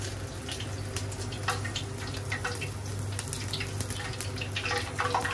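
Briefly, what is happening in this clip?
Pork deep-frying in hot oil in a wok, sizzling and crackling as oil is ladled over it, with a few sharper clicks.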